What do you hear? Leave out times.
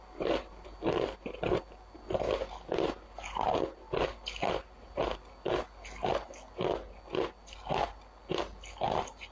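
Crushed clear ice being bitten and chewed close up.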